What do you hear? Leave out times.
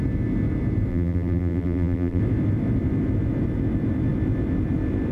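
Jet airliner's turbofan engines heard from inside the cabin during the climb after takeoff: a steady rushing noise with a low hum and a thin, steady high whine.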